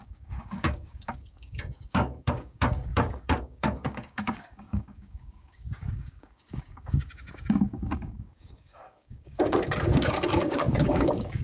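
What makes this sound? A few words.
liquid pouring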